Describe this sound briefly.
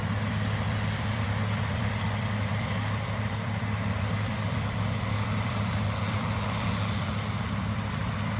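Combine harvester running steadily while picking corn: a constant heavy diesel drone with a thin steady whine above it.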